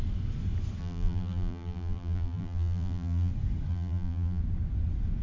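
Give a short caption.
Car driving along a street, its steady low road and engine rumble heard from inside the cabin.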